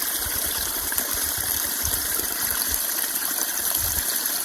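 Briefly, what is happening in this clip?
Shallow woodland stream running over stones, branches and fallen leaves: a steady running-water sound.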